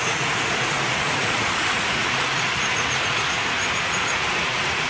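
HO scale model freight trains rolling past on the track: a steady hiss of small metal wheels running on the rails, with a faint low hum and a short row of faint high ticks midway.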